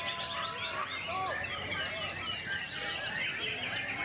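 White-rumped shamas singing over one another, dense and continuous: clear whistled notes that slide down and up, woven with quick chattering phrases.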